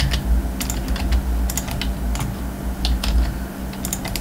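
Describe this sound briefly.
Computer keyboard keystrokes, irregular clicks a few at a time, over a steady low hum.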